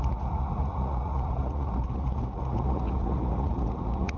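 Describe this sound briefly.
Steady wind buffeting on a bicycle-mounted camera's microphone, with the rumble of the bike's tyres on wet tarmac, while riding at speed on an open mountain road.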